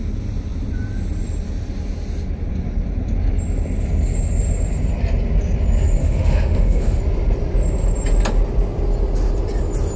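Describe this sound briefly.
SNCF BB 67400-class diesel-electric locomotive running with a steady low rumble as it moves slowly along the track.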